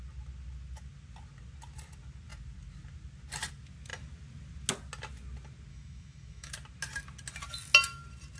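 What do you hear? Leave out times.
Scattered light clicks and short metallic clinks from tiny screws, a small screwdriver and an aluminium enclosure and its panel plates being handled on a desk, a few ringing briefly.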